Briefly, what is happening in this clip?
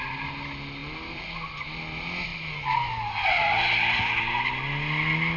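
Drift car's engine revving up and falling back again and again.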